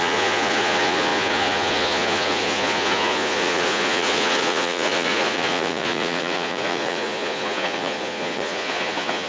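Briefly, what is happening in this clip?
Two GE diesel-electric locomotives, a C44-9W and an ES44DC, run past.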